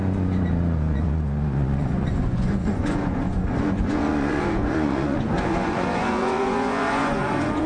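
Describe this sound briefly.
Race car engine heard from inside the cockpit during a race lap, its pitch climbing under acceleration and dropping again, over and over, as the car speeds up and slows for corners.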